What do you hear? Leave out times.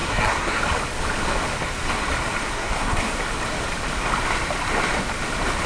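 Water rushing and splashing along the hull of a Mistral Superlight windsurf board as it sails through light chop, a faint, uneven hiss that swells and eases.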